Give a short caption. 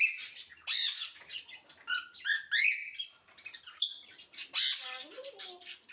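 African grey parrot calling: a run of squawks, chirps and whistles, some gliding up and down in pitch.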